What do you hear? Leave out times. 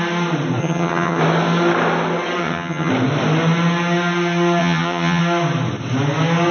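Corded electric sander running steadily while sanding a wooden door frame, its motor hum dipping briefly in pitch and recovering several times.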